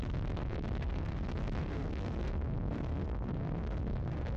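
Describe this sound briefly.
Baja Outlaw 20 speedboat underway at speed. Its engine and the water noise come through as a loud, steady roar mixed with heavy wind buffeting on the microphone.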